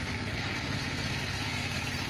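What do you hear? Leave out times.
Large band sawmill running steadily as its blade saws lengthwise through a black teak log: a continuous machine drone with the hiss of the cut, holding an even level throughout.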